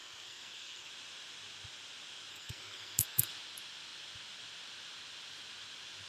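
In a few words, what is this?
keyboard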